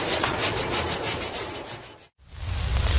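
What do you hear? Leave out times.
Hand wire brush scrubbing wet, rust-sludged steel of a hatchet head: fast scratchy back-and-forth strokes.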